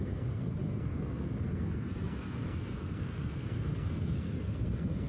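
Wind buffeting the microphone in a steady low rumble, over the continuous wash of ocean surf breaking and running up a sandy beach.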